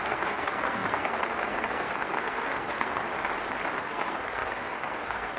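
Studio audience applauding, many hands clapping together in a steady patter that eases off a little toward the end.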